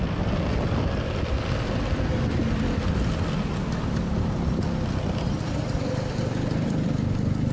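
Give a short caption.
Old Vespa scooter's single-cylinder two-stroke engine running under way, the rider's-eye recording picking up its steady drone with road noise.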